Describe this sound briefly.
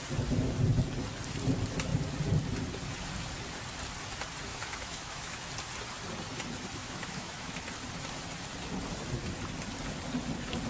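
Steady rain falling, with thunder rumbling.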